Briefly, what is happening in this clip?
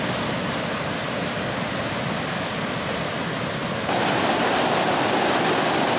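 Water rushing steadily over a river weir in high flow, with churning white water below the sill.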